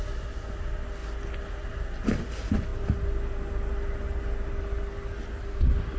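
Steady mechanical hum over a low rumble, typical of the mobile tyre van's air compressor running to supply the air tools, with a few short knocks and thumps from handling the wheel and tools, the loudest near the end.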